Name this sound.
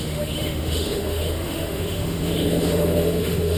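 cat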